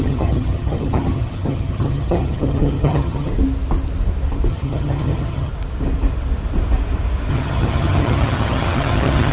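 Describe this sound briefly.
Heavy rain with a deep rumble of wind on the microphone, taken at the open door of a slowly moving train.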